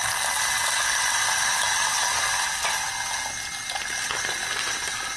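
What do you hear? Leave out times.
Timemore Sculptor 078 78 mm flat-burr electric coffee grinder running with a steady high "whirly" motor whine.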